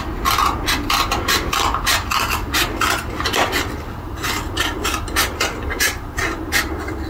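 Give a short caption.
Scissors cutting a white cardboard packaging insert.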